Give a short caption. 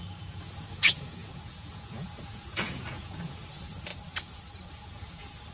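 A steady low background hum broken by a few short, sharp sounds.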